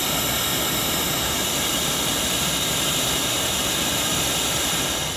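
Hot-air balloon's propane burner firing: a loud, steady roar that starts suddenly about a third of half a second in and cuts off just before the end, one blast of about five seconds.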